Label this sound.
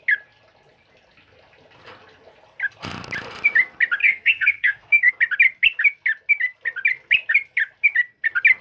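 bulbul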